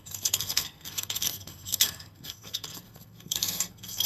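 Small metal parts of a Primus Classic Trail gas stove clicking, clinking and scraping as its metal plate with fold-out arms is threaded onto the burner by hand.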